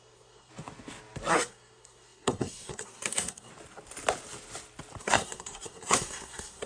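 Cardboard trading-card boxes being handled by hand: a series of knocks and scrapes as boxes are shifted and set down, with their plastic wrap rustling.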